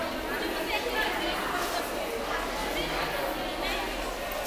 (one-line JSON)
{"title": "Lousã, Portugal, Market ambient", "date": "2011-06-20 12:05:00", "description": "Vegetable Market ambient, people walking and talking, shouting, general noises", "latitude": "40.11", "longitude": "-8.25", "altitude": "177", "timezone": "Europe/Lisbon"}